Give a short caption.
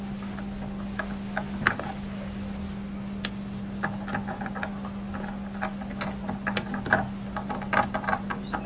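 Small steel gears and shafts of a Hasler Bern railway speedometer mechanism clicking and ticking against each other and the housing as they are fitted by hand, in irregular clusters of light metallic clicks. A steady low hum runs underneath.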